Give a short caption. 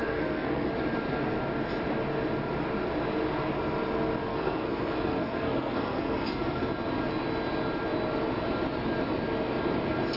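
Union Pacific diesel freight locomotives passing at close range, their engines running with a steady loud drone that carries several held tones, and a few sharp clicks scattered through it.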